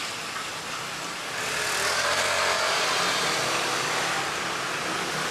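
A motor vehicle passing on the street: its noise swells about two seconds in, peaks, then slowly fades over the steady street background.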